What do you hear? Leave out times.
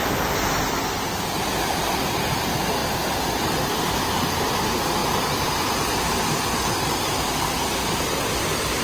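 Steady rushing of a small waterfall pouring down a rock face into a pool, an even noise of falling water with no distinct events.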